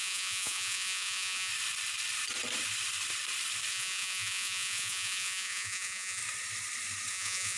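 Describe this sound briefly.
Cauliflower and carrots sizzling as they are stir-fried in oil in a pan, a steady high hiss with a few sharp knocks of stirring now and then.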